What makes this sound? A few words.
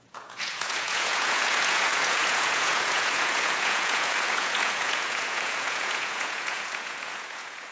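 applause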